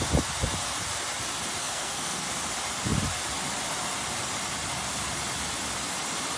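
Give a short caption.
Ryko SoftGloss Maxx 3 automatic car wash spraying high-pressure water over a car in touch-free mode, a steady hiss of spray.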